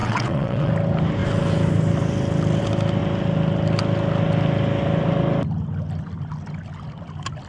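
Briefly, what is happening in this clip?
River current rushing and gurgling close to the microphone, with wind buffeting it.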